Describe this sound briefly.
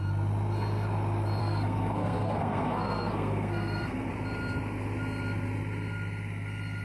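Diesel engine of a John Deere 35G compact excavator running steadily.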